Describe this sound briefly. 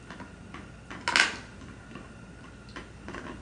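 A greyhound gnawing an antler: irregular sharp clicks and scrapes of teeth on hard antler.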